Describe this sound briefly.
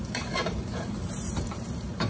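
Metal spoon stirring thick rice and chicken in an aluminium pan, with a handful of sharp clicks as it knocks and scrapes against the pan's sides, over a faint steady sizzle of the pan simmering.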